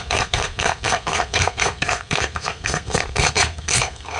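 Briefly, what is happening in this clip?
Aluminium survival canister being worked open by hand.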